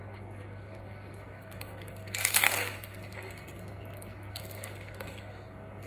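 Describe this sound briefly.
Close-up eating sounds.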